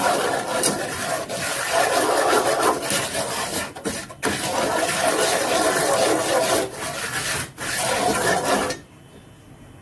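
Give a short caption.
Curry powder frying in hot oil in a nonstick pan.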